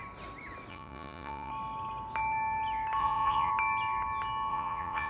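A wind chime ringing in a breeze: several notes struck one after another from about one and a half seconds in, each ringing on and overlapping, louder from near the middle. A few faint bird chirps come before the chime picks up.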